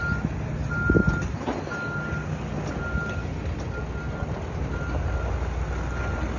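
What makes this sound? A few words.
reversing alarm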